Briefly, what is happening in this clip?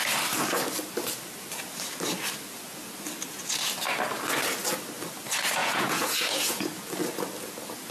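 Paper pages of a large book being turned by hand, rustling in several short bursts.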